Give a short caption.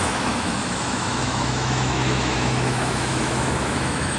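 Steady road traffic, cars and vans passing.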